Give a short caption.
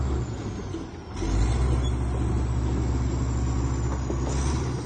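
Komatsu D85ESS-2 crawler bulldozer's diesel engine running with a steady low drone. A high whine rises sharply and eases back several times as the engine is revved.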